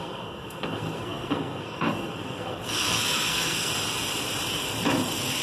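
Pancake batter hitting a hot oiled frying pan and sizzling, the hiss starting suddenly about two and a half seconds in and holding steady. Before it, a few light clicks of the ladle and pan being handled, and a sharp knock near the end.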